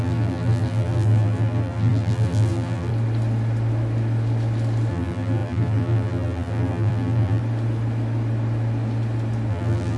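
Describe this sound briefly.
Rolled oats being handled in a cardboard Quaker 1-minute oats canister.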